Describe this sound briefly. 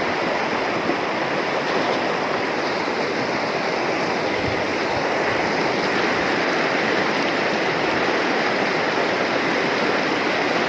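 A shallow, rocky river running steadily over stones and boulders: a constant rush of flowing water.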